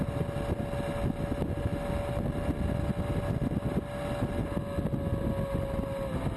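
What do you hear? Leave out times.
Yamaha R6 inline-four sport bike engine running at steady cruising speed, with heavy wind rush over the mounted camera.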